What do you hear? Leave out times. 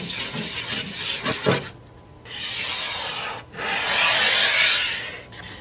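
Charcoal scratching and rubbing on paper.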